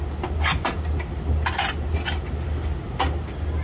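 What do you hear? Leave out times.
Scattered sharp clanks and knocks, about ten at irregular intervals, as an engine hanging from a hoist chain is rocked and worked loose from the car. A steady low hum runs beneath them.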